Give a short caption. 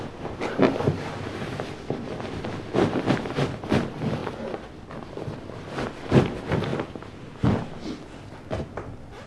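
Scattered rustles and light knocks of handling in a small room, as bed linen is spread out and small objects are picked up.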